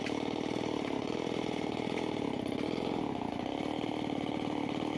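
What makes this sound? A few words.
chainsaw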